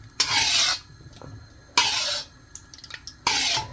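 A steel spoon scooping soft desi ghee into a pan: three short scraping hisses about a second and a half apart, with a few faint clicks of the spoon between them.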